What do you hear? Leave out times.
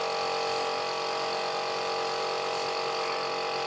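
Air compressor running steadily, driving a paint spray gun that hisses as finish is sprayed onto a wooden coffin.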